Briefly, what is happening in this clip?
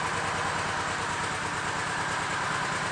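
Honda VTX1800 Retro's 1,795 cc V-twin idling steadily through its stock exhaust pipes.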